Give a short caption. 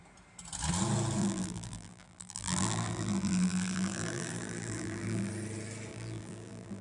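Motor vehicle engines revving and accelerating.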